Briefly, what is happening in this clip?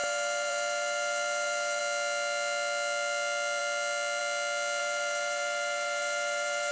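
Federal Signal civil defense siren sounding a steady tone at full pitch during a test, two close notes held together, neither rising nor falling.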